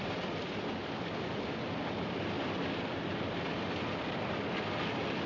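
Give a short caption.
Loud, steady roar of an electric arc furnace melting shop during steel tapping.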